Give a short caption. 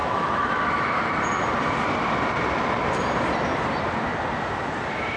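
Steady rumbling din of a running carousel in an indoor amusement hall, with faint drawn-out tones sounding above it.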